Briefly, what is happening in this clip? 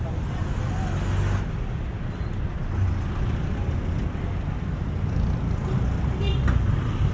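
Busy street traffic.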